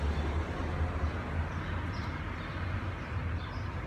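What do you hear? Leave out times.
Outdoor street ambience.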